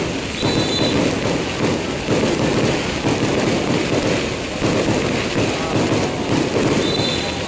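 Fireworks going off in a dense, continuous crackle of rapid pops and bangs.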